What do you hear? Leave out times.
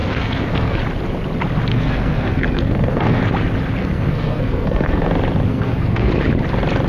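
Wind buffeting the microphone and water splashing and slapping against the hull of a small boat at sea, with a faint low steady hum underneath.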